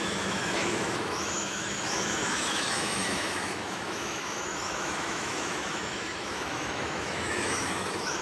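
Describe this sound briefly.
Electric 1:10 RC touring cars racing on an indoor carpet track: high-pitched motor whines that rise as the cars accelerate out of the corners, again and again as they pass, over a steady hiss of tyres on the carpet.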